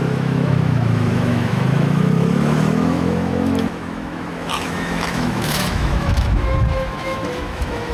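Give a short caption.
Street noise with wind buffeting the microphone.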